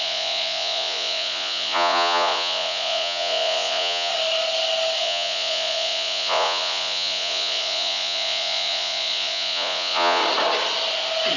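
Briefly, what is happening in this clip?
Steady high-pitched drone of insects in a summer forest.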